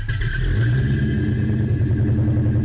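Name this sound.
car engine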